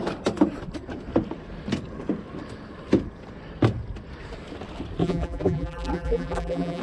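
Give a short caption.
Water slapping and sloshing against the hull of a drifting Robalo Cayman 226 bay boat, with frequent short knocks and clicks scattered throughout.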